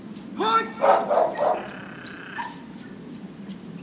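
A dog barking in a quick run of short, loud barks in the first two seconds, with one more bark a little later.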